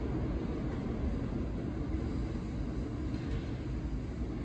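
Subway A train running away down the tunnel as it leaves the station: a steady, mostly low rumble of wheels on rail that eases off slightly as it goes.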